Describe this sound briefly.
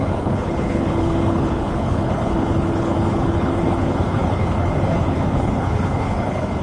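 FMS Cessna 182 radio-controlled model airplane's electric motor and propeller humming steadily in flight, over a constant rushing noise.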